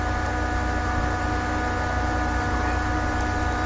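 Steady electrical hum and hiss from the recording setup: a low drone with several fixed steady tones above it that do not change.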